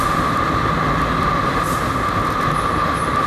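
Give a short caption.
Motorcycle cruising on an open road, heard through an action camera's built-in microphone.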